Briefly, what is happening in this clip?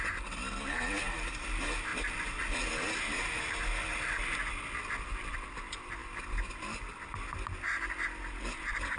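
Honda dirt bike engine running under the rider, its pitch rising and falling as the throttle is worked over rough ground, with scattered knocks and rattles from the tyres and chassis on rocks.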